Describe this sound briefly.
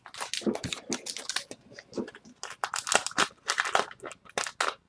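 Clear plastic card case and plastic sleeve being handled.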